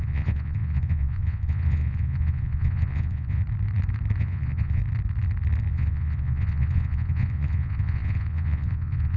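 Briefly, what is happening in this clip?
Roller-ski wheels rolling over coarse-grained asphalt, picked up close by a ski-mounted camera: a steady loud rumble with a scatter of small clicks.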